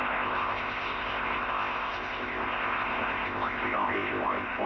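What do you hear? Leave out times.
A voice reading a child abduction emergency alert over AM radio, heard through a small portable radio's speaker, with steady static hiss under it.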